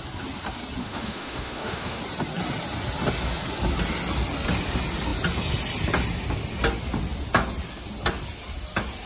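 Baldwin 10-12-D narrow-gauge steam locomotive hissing steam, the hiss swelling in the middle. Sharp clicks or knocks come roughly once every two-thirds of a second, the loudest near the end.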